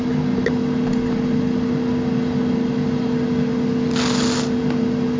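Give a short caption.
Air fryer running with a steady fan hum.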